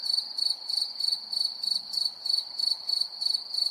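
Crickets chirping: an even, high-pitched pulsing trill, about three chirps a second.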